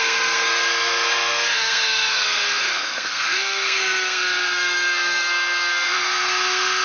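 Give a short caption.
Suzuki GSX-R 750 K8's inline-four engine at high revs, heard onboard over steady wind rush: it accelerates through three quick upshifts.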